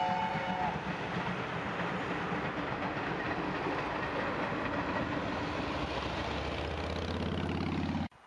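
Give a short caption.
A steam locomotive works hard past at speed with rapid, even exhaust beats.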